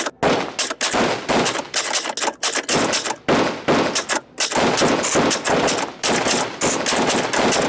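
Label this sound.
typewriter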